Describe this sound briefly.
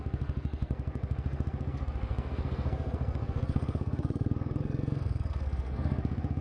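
Motorcycle engine pulling away and accelerating along the road.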